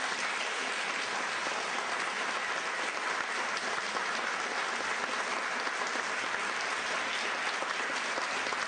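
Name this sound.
audience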